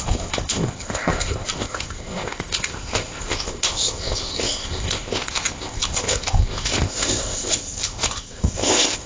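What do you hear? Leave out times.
People eating, chewing and crunching food, with many sharp, irregular clicks.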